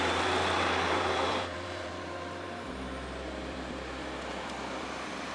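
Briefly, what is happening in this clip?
Large farm tractors, a Zetor and a Deutz-Fahr, driving past on a paved road with their diesel engines running steadily.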